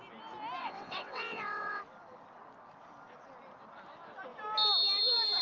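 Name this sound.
whistle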